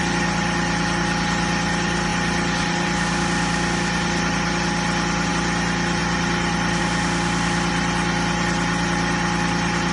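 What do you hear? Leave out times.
Diesel injection test bench driving a common-rail high-pressure pump: a steady mechanical hum as the pump is run through its load test points.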